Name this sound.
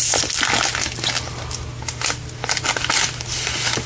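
foil wrapper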